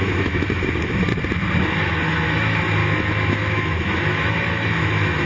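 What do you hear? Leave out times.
IMCA stock car's V8 engine running hard at racing speed, heard from inside the cockpit, its pitch rising and falling as the throttle comes on and off.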